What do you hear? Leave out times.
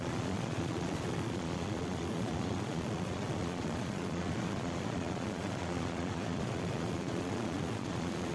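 Waterfall cascade, whitewater rushing over rock close by: a loud, steady rush of water with no pauses.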